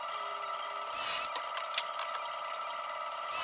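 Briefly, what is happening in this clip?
Cordless drill run in a few short bursts, driving screws into reclaimed barnwood boards, with scattered light clicks and knocks of handling at the bench. All of it is faint.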